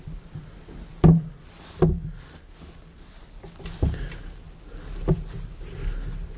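Four dull knocks of a rifle and gear being shifted and settled against the shooting rest and walls of a hunting blind, the loudest about a second in, the others spaced a second or so apart.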